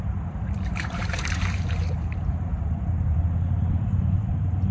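Steady low engine hum from a distant motor, with a brief whirring rattle about a second in from a baitcaster reel being cranked.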